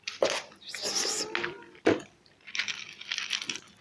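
Clear plastic food container being handled and shaken out: two sharp knocks about a second and a half apart, with rustling, scraping noise between and after them.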